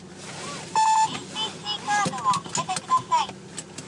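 Pioneer Cybernavi car navigation unit powering up: one loud steady beep about a second in, followed by a run of short gliding tones and clicks as the unit boots.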